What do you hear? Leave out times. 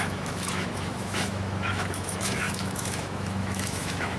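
American pit bull terrier tugging and hanging on a spring-pole toy, making a low, continuous whining sound throughout. Many short sharp clicks and rustles are scattered over it.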